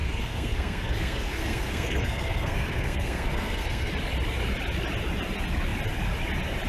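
Zongo Falls, a large waterfall, rushing close by: a loud, steady noise with a deep rumble beneath it.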